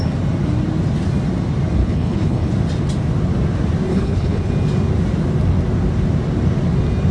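Interior ride noise of a TTC CLRV streetcar under way: a steady low rumble as it runs along the track.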